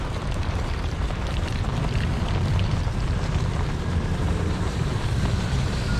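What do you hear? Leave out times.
Rain with city traffic on wet streets: a steady hiss over a low engine rumble.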